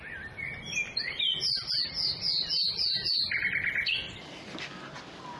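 A songbird singing a varied phrase of high chirps, with a quick run of about seven repeated notes in the middle and a short buzzy note near the end, over faint outdoor background noise.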